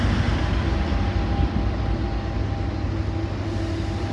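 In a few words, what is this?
train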